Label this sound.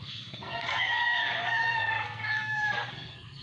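rooster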